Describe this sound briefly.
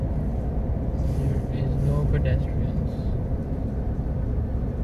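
Road noise inside a moving car's cabin: a steady low rumble of the engine and tyres on the motorway.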